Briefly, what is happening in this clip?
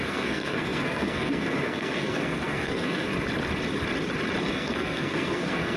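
Steady wind and surf noise, with a spinning reel being cranked to reel in the line.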